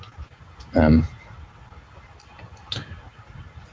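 A pause in speech: one short murmured vocal sound about a second in, and a few faint clicks scattered through the pause, the loudest about three seconds in.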